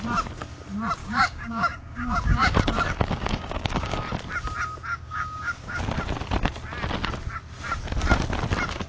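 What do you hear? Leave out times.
Canada goose honks and clucks in quick runs of short notes, repeated again and again, with a few sharp knocks among them.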